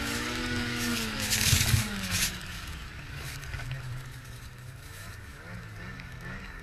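Ski-Doo 800 two-stroke snowmobile engine running hard under throttle, then easing off about two and a half seconds in, its pitch and loudness dropping to a lower, wavering run. Two brief loud bursts of hiss come near the start and about one and a half seconds in.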